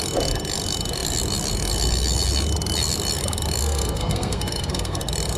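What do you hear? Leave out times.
Fishing reel being cranked as a hooked largemouth bass is played in, its gears turning.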